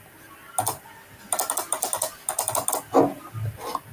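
Computer keyboard typing: a single keystroke about a second in, then two quick runs of key clicks between about 1.5 and 3 seconds.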